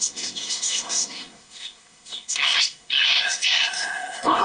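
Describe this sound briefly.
Farmyard chickens squawking.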